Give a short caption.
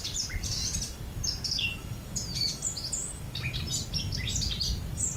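A chorus of small birds chirping and singing, many short calls overlapping, over a steady low rumble.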